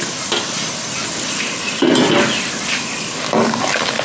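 A pot of boiling water with sliced bolete mushrooms in it, bubbling steadily while the mushrooms are stirred; louder clattering stirs come about two seconds in and again near the end. The mushrooms are being blanched briefly.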